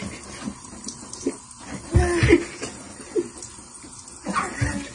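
Tap water pouring steadily into a bathtub. A few short vocal sounds come over it, the loudest about two seconds in.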